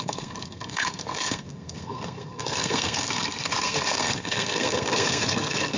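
Packaging of a toy train set being handled: two sharp clicks about half a second in, then continuous crinkling and rustling from about halfway on.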